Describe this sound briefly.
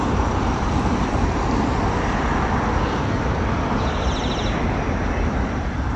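City road traffic.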